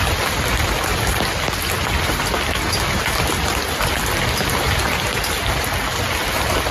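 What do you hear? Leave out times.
Steady rain falling, an even hiss with scattered sharp drop ticks.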